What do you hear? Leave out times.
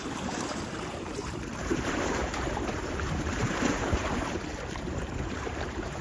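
Wind buffeting the microphone over choppy lake water lapping against shore rocks, rising and falling in gusts.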